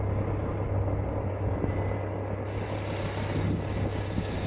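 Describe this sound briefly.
Suzuki Burgman 650 maxi-scooter's parallel-twin engine running steadily, a constant low hum, with road noise as the scooter rolls along at low speed.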